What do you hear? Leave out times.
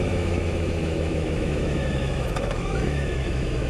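Kawasaki Z900RS inline-four through its full-system exhaust, heard from the saddle while riding.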